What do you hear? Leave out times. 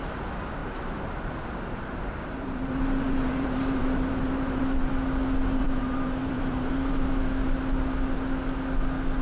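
Road traffic and vehicle noise, steady, swelling in places.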